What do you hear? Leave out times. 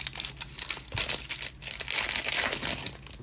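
Foil wrapper of a Pokémon card booster pack crinkling and tearing as it is opened.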